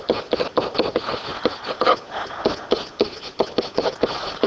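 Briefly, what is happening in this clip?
Stylus tapping and clicking against a pen-input writing surface while handwriting is written out.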